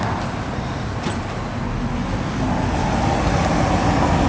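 Road traffic noise: cars passing along a town street, a steady low rumble that swells slightly in the second half.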